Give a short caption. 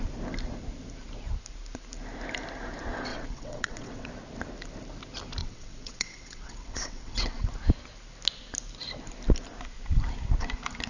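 Close-miked ASMR mouth sounds into a handheld recorder: irregular wet clicks and lip smacks.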